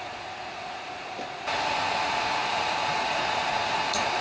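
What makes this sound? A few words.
room tone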